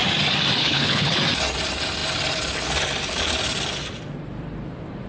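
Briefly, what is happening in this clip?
A small wire whisk beating a liquid sauce in a small glass, its metal wires scraping and rattling against the glass.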